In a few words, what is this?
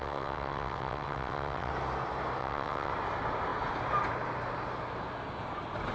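jet engine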